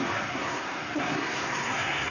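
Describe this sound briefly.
Spice paste and yogurt sizzling in a wok while a spatula stirs and scrapes it, with several sharp scrapes and knocks of the spatula against the pan. The sound of the masala being fried down until the oil separates.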